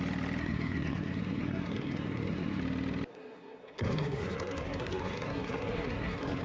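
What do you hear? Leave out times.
Snowmobile engine running at a steady speed while the sled cruises along the trail.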